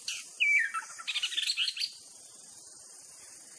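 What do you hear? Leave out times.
White-rumped shama singing: spells of loud, varied whistled phrases and quick trills, sweeping up and down.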